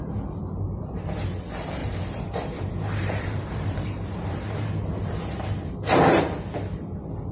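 Waterproof PVC-coated skirt fabric rustling and swishing as it is wrapped around the waist, with one short loud rasp about six seconds in as the waistband's hook-and-loop fastener is worked.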